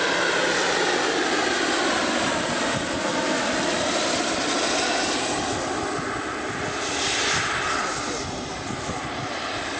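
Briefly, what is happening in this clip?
Pahl Taurus two-stage turbine of a large scale RC Mi-24 helicopter running in flight, a steady high turbine whine over the drone of its five-blade rotor.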